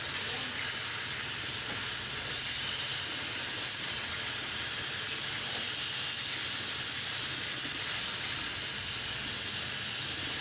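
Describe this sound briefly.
Pressure-washer water jet spraying into a wall-mounted air conditioner inside a cleaning bag: a steady high hiss.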